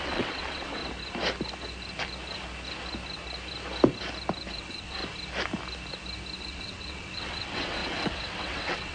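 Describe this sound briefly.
Crickets chirping steadily as a night background, with scattered soft rustles and knocks as clothes are stuffed into a cloth carpet bag.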